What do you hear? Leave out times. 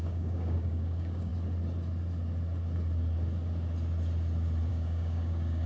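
Hino tanker truck's diesel engine pulling up a dirt incline: a steady, deep drone held at one pitch that grows louder as the truck approaches.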